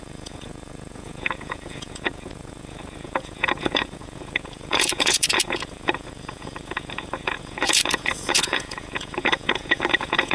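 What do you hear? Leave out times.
Mountain bike on Michelin Country Mud knobby tyres rattling and clattering over a bumpy dirt and gravel track.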